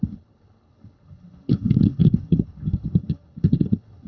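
Paper sheets handled close to a lectern microphone: an irregular run of a dozen or so short, soft knocks and rustles, starting about one and a half seconds in.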